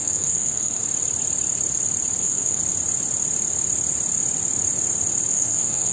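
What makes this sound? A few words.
insects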